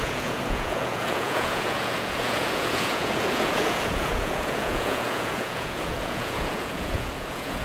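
Rough, whitecapped water and spray rushing as a Scarab jet boat runs through the chop, with wind buffeting the microphone. A faint steady engine hum runs underneath, and the rush swells between about one and a half and four and a half seconds in.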